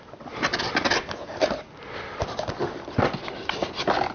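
Cardboard box being opened by hand, its flap and paper inserts handled: scattered soft rustles and light clicks, with a sharper tap about three seconds in.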